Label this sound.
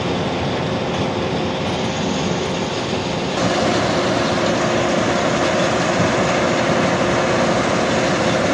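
excavator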